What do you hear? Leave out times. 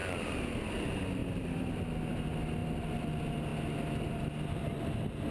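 Gyrocopter engine and propeller running while taxiing, heard from on board, with a steady engine note and a noisy rush underneath.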